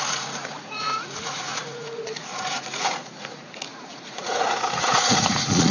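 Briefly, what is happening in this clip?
Small children's wordless voices: short calls and a gliding squeal.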